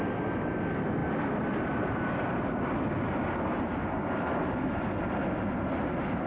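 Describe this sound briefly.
Airliner's engines running loud as it passes on the runway.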